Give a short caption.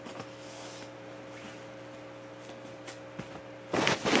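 Packaging of a boxed iPad being handled and opened.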